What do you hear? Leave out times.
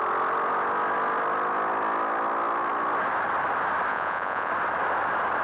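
Skyteam Monkey 125 cc single-cylinder four-stroke engine under way.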